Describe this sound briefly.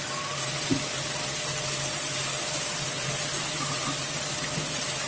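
Steady low electrical hum with a high hiss from an induction cooktop heating a pan of oil.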